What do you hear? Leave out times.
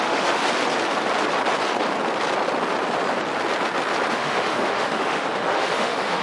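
Container freight train rolling past at close range.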